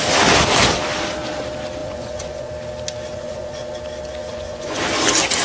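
A pencil scratching briefly on the maple platter as a mark is made, then near silence, with faint handling noise returning near the end.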